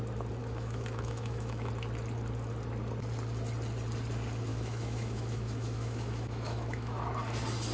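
A pot of menudo boiling on the stove, the broth bubbling steadily over a steady low hum, in its final boil after salting.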